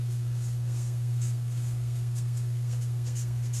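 Paintbrush working stiff acrylic paint on a painting panel, a few faint scratchy strokes over a steady low hum.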